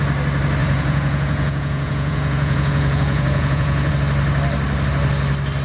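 An engine idling steadily, a loud, even low drone that holds one pitch throughout, with a few faint ticks near the end.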